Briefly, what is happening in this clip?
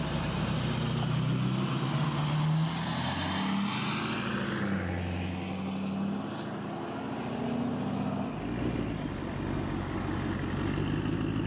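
V8 muscle car engines running loudly.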